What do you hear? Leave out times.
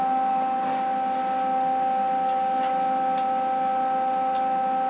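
A steady whine holding several pitches at once, with a few faint metal clicks as a nut is held against a broken bolt stub with a screwdriver.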